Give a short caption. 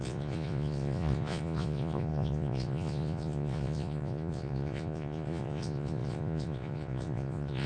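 Several three-week-old puppies lapping and smacking at a wet mush of puppy food and goat's milk, a scattered patter of small wet clicks.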